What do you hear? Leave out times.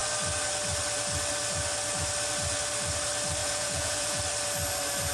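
Electric variable-speed drill running steadily, its 1/4-inch spear-point glass bit grinding into 6 mm glass under a pool of water.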